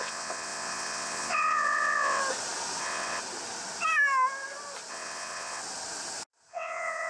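Tabby cat meowing repeatedly inside a plastic pet carrier: drawn-out meows, each falling in pitch, about every two and a half seconds.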